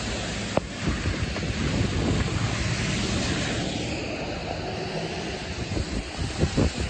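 Passing vehicles driving through a deep roadside puddle, their tyres throwing up a continuous rushing spray of water and hissing on the flooded pavement.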